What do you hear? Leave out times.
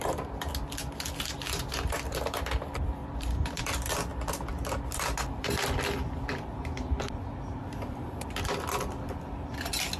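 Plastic pens and markers clicking and clattering as they are pulled out of a metal mesh pen holder and set down one by one on a desk, in irregular taps, with a faint steady hum underneath.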